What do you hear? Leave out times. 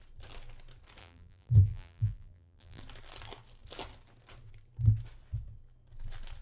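Foil wrappers of Panini Prizm basketball card packs being torn open and crinkled by hand, again and again.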